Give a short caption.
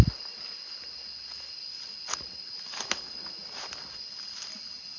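Footsteps through dry leaf litter and undergrowth.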